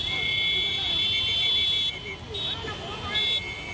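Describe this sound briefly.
Horns of a motorcycle convoy sounding together: several steady high blaring tones with a rapid beeping horn among them, over the rumble of the motorcycles and people's shouting voices.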